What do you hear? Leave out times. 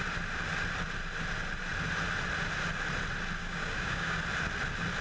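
Chevrolet Camaro 1LE at speed on a road course.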